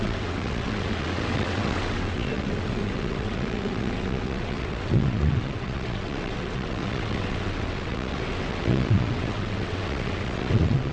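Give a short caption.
Ferry engine droning steadily under the rush of churning wake water and wind.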